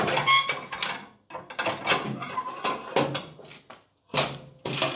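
Homemade metal jig being taken off a car's front end: irregular metallic clanks and rattles, some with a brief ring.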